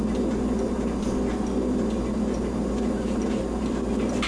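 Low steady hum of room and microphone noise, with faint scattered ticks and a couple of sharper clicks near the end.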